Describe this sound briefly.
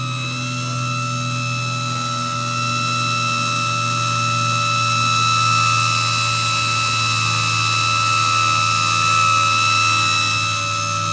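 Micro electric RC helicopter (cHP-120B) in flight.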